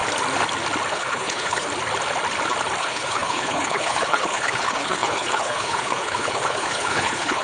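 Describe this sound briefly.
Steady rush of moving water, an even hiss-like splashing with no single splashes standing out.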